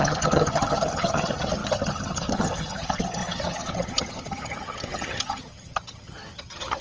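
Tea being poured through a makeshift funnel and small filter into a bottle: a trickle of liquid filling the bottle, which gradually weakens and is faint over the last couple of seconds.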